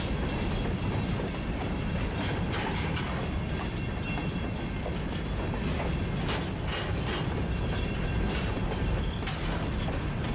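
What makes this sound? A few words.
freight train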